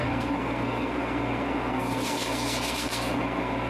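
A single sharp knock, then palms rubbing together with a dry hiss for about a second: a few drops of fresh blueberry brandy distillate being rubbed between the hands to nose it. A steady low hum runs underneath.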